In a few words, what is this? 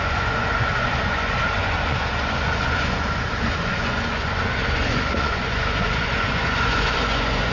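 vehicle engine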